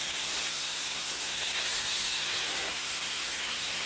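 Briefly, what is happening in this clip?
Homemade mini table saw running free, its blade driven 1:1 by a 360 W washing-machine motor at very high speed.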